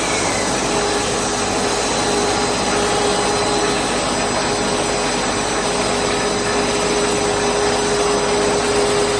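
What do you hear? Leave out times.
Steady whirring drone of a running PE cast stretch film production line, its motors and blowers running together with a steady hum tone.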